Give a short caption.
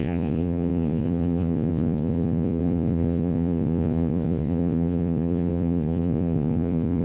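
Steady, loud cabin noise of an Airbus A319 in the climb: a deep, even rumble of the jet engines and airflow, heard from a window seat.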